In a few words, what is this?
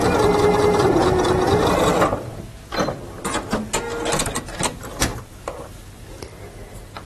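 sewing machine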